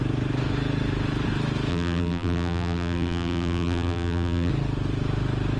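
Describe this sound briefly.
Single-cylinder engine of a Yezdi Adventure motorcycle running steadily at low revs while riding off-road.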